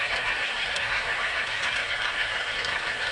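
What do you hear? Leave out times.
HO scale model freight cars rolling steadily along model track, a continuous whirring rumble.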